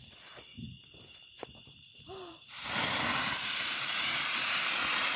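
Ground fountain firework burning: a loud, steady hiss of spraying sparks that starts about three seconds in and dies away about three and a half seconds later.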